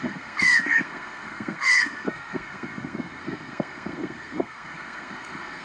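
Australian magpies giving harsh alarm calls, two loud ones about a half and one and a half seconds in, with fainter, lower sounds in between: the birds are agitated by a red-bellied black snake close by.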